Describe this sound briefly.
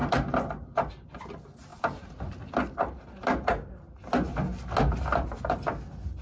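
Knocks, clicks and rattles of a draft inducer motor and its hose being handled and fitted in a furnace cabinet by gloved hands.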